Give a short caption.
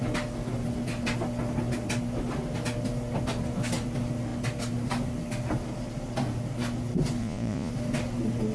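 Washing machine running through a wash cycle with a steady low hum.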